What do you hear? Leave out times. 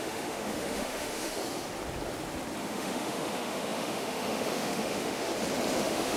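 Sea surf washing in and out over rounded shoreline boulders, a steady wash of water with some wind on the microphone.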